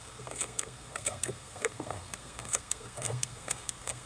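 Fly-tying scissors trimming a spun deer-hair fly head: a series of faint, irregular snips.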